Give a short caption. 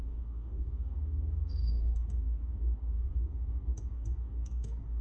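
Small sharp clicks and taps of tools and small parts being handled while a smartphone is taken apart, over a steady low hum.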